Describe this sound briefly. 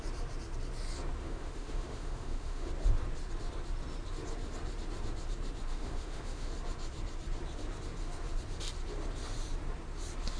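Oil pastel rubbed back and forth on drawing paper in quick, continuous strokes as an area is coloured in.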